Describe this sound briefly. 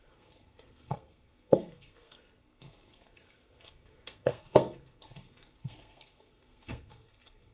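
Hands kneading and rubbing an oily spice marinade into a piece of lamb in a stainless steel bowl: irregular wet squelches and slaps of meat, a few of them sharp, over a faint steady hum.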